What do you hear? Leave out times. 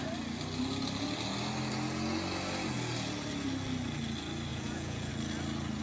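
Pickup truck engine running hard at high revs under heavy load while dragging a weight-transfer pulling sled.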